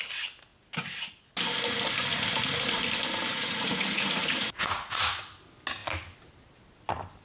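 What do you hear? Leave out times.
Kitchen work sounds: a run of clicks and knocks.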